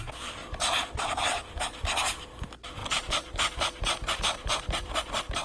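Pen or stylus scratching over a writing surface in quick, irregular strokes, several a second, as lettering and a drawing are put down.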